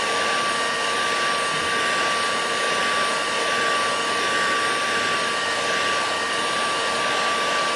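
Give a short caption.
Electric heat gun running steadily, a blowing rush with a thin fan whine, as its hot air shrinks a PET bottle onto a wooden form.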